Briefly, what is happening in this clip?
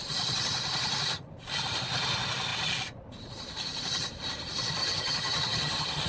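Turning tool scraping into a large wooden blank spinning on a belt-driven lathe: a loud grinding hiss with a high whine on top.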